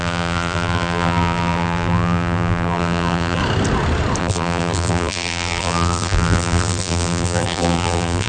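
Steady night-time street ambience with a faint siren wailing far off, its pitch sliding down and back up. A few sharp clicks come over it in the second half, and the loudest is a click with a dull thump near the end.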